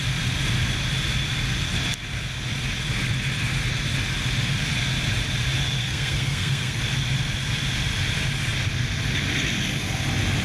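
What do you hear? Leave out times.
Ducati motorcycle's V-twin engine running hard at speed, heard from an onboard camera with heavy wind rush over the microphone. The engine note stays fairly steady.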